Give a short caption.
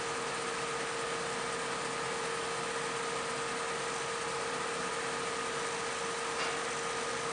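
Robust wood lathe spinning a small wet-wood bowl at high speed while a round-nose negative rake scraper takes a light, slow shearing cut across its outside: a steady motor whine over an even hiss.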